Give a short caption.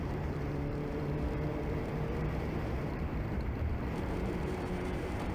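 Turbocharged 2.0 16-valve four-cylinder engine of a VW Golf Mk2 running hard under load.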